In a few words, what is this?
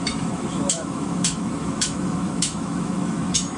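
hammer on anvil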